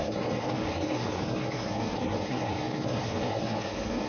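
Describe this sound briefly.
Steady road and engine noise of a car driving, heard from inside the car, with an even hum and no change in pace.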